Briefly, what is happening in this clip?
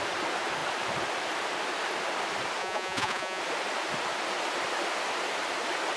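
Shallow stream running over stones and small cascades, a steady rush of water.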